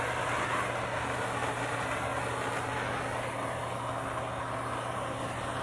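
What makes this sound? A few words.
torch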